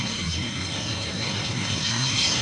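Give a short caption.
Jet aircraft engines running: a wide rushing noise with a steady high whine.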